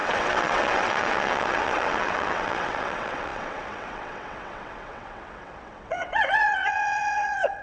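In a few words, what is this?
rooster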